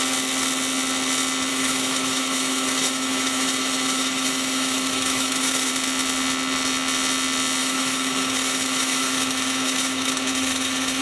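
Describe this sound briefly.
TIG welding arc on aluminium, a steady buzzing hiss from the AC arc.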